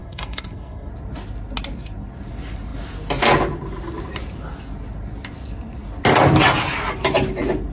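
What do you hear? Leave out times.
Handling noise of surgical instruments: a few light metal clicks from the forceps and needle holder.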